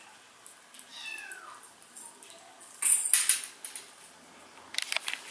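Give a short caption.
Kittens meowing.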